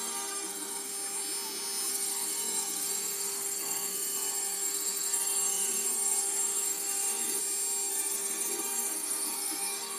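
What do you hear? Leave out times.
Small 4-axis CNC router's spindle running steadily as it engraves an olive pit held in its rotary chuck: a steady whine with several fixed tones over a scraping cutting noise.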